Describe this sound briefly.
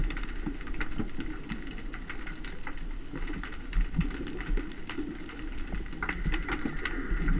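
Underwater water noise: irregular bursts of rushing, bubbling water.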